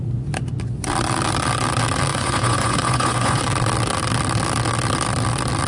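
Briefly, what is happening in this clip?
A caster wheel used as a prize wheel, spinning freely on its bearing.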